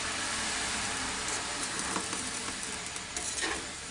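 Water poured into a hot wok of oats poha with vegetables, sizzling steadily and slowly dying down, with a spatula scraping and stirring through the oats from about a third of the way in.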